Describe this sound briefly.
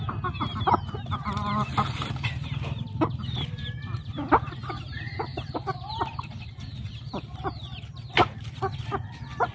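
A flock of free-range chickens clucking and calling while foraging, with many short high chirps and scattered sharp clicks.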